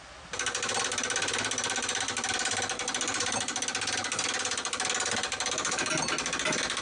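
Ratchet of a hand-cranked winch on a small truck-mounted crane, clicking rapidly and steadily as the crank is turned to hoist a wild boar carcass. It starts suddenly about half a second in.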